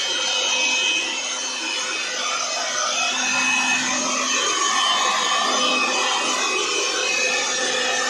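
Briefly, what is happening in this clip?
Handheld electric air blower running continuously, a steady rush of air with a constant motor whine, used to dry a dog's wet coat.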